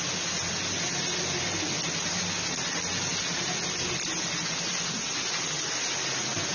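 Oil sizzling steadily as breaded poha-and-potato fingers shallow-fry in a pan, with scattered small pops and crackles; the fingers have just been turned and their second side is cooking.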